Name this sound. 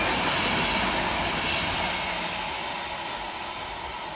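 train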